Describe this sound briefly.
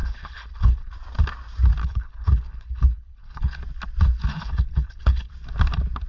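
Bafang BBSHD-powered Orange Gyro e-bike rattling and jolting over loose rocks on a rough lane, tyres crunching on stones, with a constant low rumble and many irregular knocks. It is heard through a helmet-mounted microphone.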